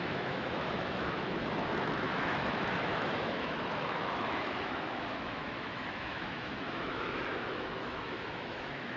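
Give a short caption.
AV-8B Harrier II's Rolls-Royce Pegasus vectored-thrust turbofan running loud during slow, nose-high flight with the gear down. The jet noise has a whooshing sweep that rises and falls.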